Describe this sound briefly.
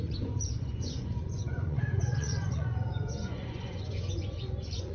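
Small birds chirping over and over, over a steady low hum.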